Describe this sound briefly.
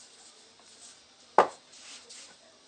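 Gloved hands pressing and smoothing a disc of buckwheat soba dough on a floured wooden board, a faint rubbing.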